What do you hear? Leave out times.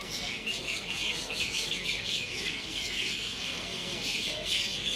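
Many small birds chirping continuously, a dense overlapping chorus of short, high chirps.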